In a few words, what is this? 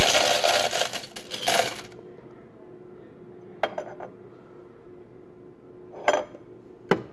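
coin counter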